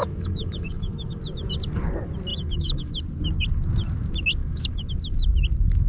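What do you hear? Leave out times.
Chickens, with many short high-pitched cheeps running on throughout.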